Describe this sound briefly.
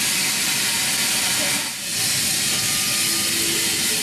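Loud, steady high hiss of escaping steam.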